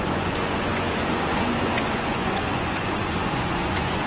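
Steady hiss of city street traffic, with a few faint ticks.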